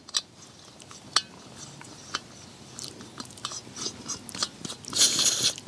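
Gas canister being screwed onto a camp stove's remote hose fitting: scattered small clicks and scrapes of the metal threads, then a short hiss of gas about five seconds in as the fitting seats on the canister valve.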